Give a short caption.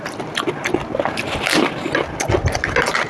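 Crisp pani puri shells cracking and crunching as they are poked open and chewed: a rapid, irregular run of short crackles and clicks.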